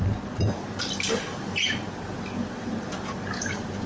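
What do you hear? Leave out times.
Hands swishing grapes in a plastic basin of water, with small splashes and drips.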